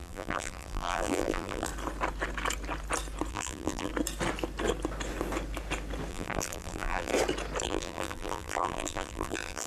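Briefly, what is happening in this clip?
Close-miked eating of chili-oil-dressed dumplings: a steady irregular run of wet biting, chewing and lip-smacking sounds.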